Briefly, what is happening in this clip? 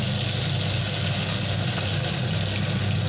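Ground ginger, green chilli and tomato paste sizzling steadily in hot oil in a kadai, with a steady low hum underneath.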